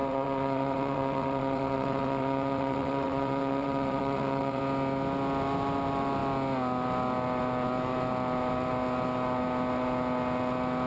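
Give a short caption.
Electric motor and pusher propeller of a Zephyr II FPV flying wing, heard from on board in flight: a steady droning whine whose pitch steps up and down several times as the throttle changes.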